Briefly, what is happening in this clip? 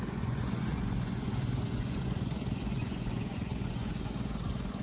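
Small petrol engine of a portable dewatering water pump running steadily at constant speed.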